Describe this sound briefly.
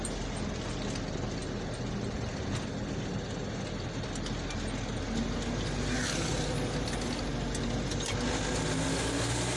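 A box truck's engine heard from inside the cab while driving.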